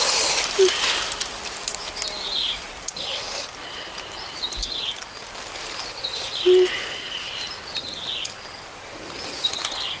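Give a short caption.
Rustling in leaves and undergrowth.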